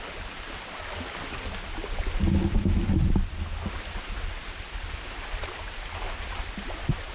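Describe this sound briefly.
Water sloshing and splashing as people wade through shin-deep floodwater.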